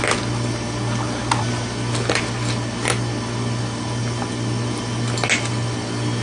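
A cat crunching dry kibble from a ceramic bowl: about five short, sharp crunches at irregular intervals, the loudest a little past four and a half seconds in, over a steady low hum.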